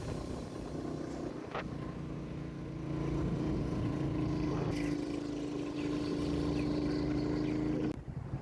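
Motorcycle engine running steadily while riding along a road, with a clear humming note that grows stronger partway through. The sound changes abruptly near the end.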